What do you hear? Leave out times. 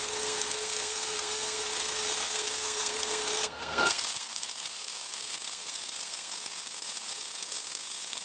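Metal-fabrication shop tool noise in several short segments, each cutting off abruptly into the next. The later segments are mostly a steady hiss.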